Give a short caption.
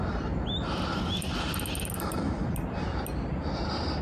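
Spinning reel being cranked, its gears clicking as line is wound in against a hooked trevally, with birds chirping in the background.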